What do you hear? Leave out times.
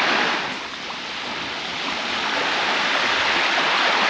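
Baltic Sea waves breaking and washing up a beach.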